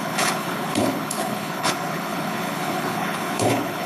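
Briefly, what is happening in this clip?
Chef's knife cutting through sea snake meat and knocking on a plastic cutting board: seven sharp, separate chops at uneven intervals over a steady hum.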